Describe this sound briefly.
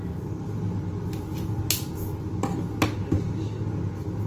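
Steady low hum of room noise with a few sharp clicks.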